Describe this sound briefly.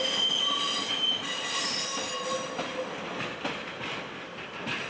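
Train wheels squealing on curved track as a diesel multiple unit approaches, the squeal coming in high, whistling bursts over the rumble of the train.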